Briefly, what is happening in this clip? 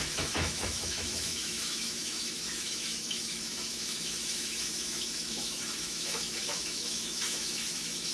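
Fish frying in oil, a steady sizzle, over a low refrigerator hum. Dishes, cutlery and a pan clink and clatter now and then.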